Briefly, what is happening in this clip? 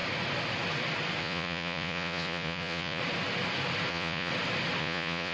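Steady rain falling on brick paving and leaves, an even hiss that holds at the same level throughout.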